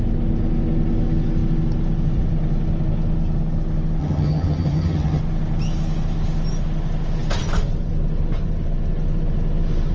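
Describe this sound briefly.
Scania OmniCity city bus's diesel engine heard from inside the cabin, running steadily at low speed.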